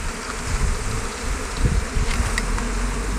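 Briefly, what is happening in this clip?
Honeybees from a colony shaken out onto the lawn buzzing around the beekeeper in the air, a dense steady hum.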